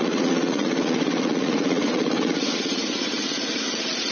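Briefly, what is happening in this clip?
Homemade circular-saw bench driven by a small diesel engine, ripping a long plank of timber lengthwise and running steadily throughout. The sound shifts a few times between a lower hum and a high whine.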